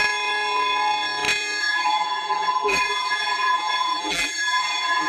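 A church bell swinging in its tower and tolling. Its clapper strikes four times, about a second and a half apart, and each stroke rings on into the next.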